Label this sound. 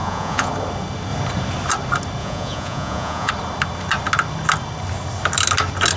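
ratchet wrench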